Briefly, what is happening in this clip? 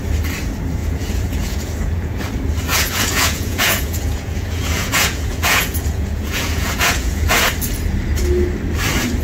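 Dead leaves being cut and snapped off a yucca.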